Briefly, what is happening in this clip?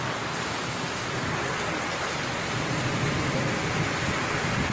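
Steady heavy rain falling on brick paving, with a low rumble underneath that swells and fades.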